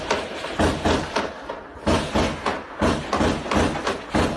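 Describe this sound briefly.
Automatic gunfire at close range.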